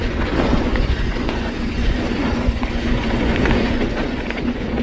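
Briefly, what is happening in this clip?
Mountain bike being ridden along a dirt trail: low wind rumble on the microphone mixed with tyre noise and rattle from the bike, over a steady hum.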